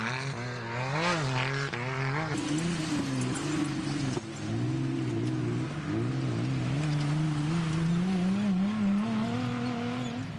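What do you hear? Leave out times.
Engines of off-road race vehicles revving, their pitch rising and falling again and again as they accelerate and back off.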